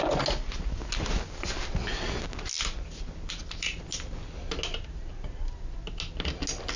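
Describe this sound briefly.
Small plastic clicks and knocks as the electrical supply box of a boiler circulator pump is handled and opened.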